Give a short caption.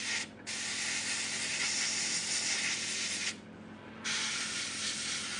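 Gravity-feed airbrush spraying paint.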